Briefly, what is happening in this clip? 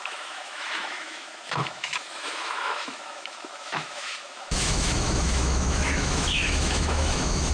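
Scattered soft clicks and knocks.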